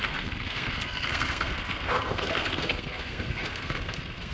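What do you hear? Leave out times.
Wind buffeting a GoPro's microphone during a mountain-bike ride, with tyre and bike noise over rough ground.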